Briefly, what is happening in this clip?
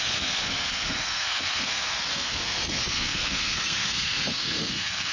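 Wind buffeting the microphone while a GWR steam locomotive moves through the yard.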